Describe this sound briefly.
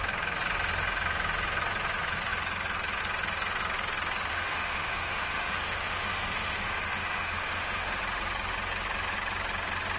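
Heavy diesel engines running steadily at low revs: a backhoe loader close by and a loaded tipper truck driving off.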